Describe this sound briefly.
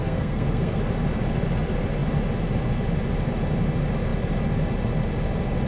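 A loud, steady low rumble that does not change at all, with no separate passing vehicles or events standing out.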